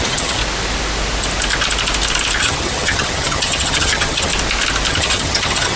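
Typing on a computer keyboard: a quick, irregular run of key clicks that starts about one and a half seconds in.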